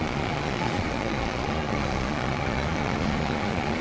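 Road traffic passing on a city street: a steady, continuous noise of engines and tyres.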